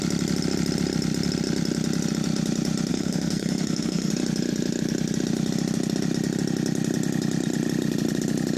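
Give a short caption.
Evolution 45 gasoline two-stroke model-aircraft engine on a CH CDI ignition, running steadily on a test stand and driving a wooden propeller.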